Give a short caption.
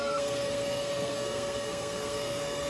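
Small electric water pump and motors of an RC fire truck whining steadily while it sprays water.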